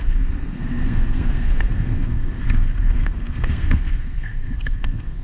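Mountain bike riding fast down a rocky dirt trail: tyres rumbling over gravel and loose stones, the bike rattling, with many sharp knocks as it hits rocks, and wind noise on the microphone.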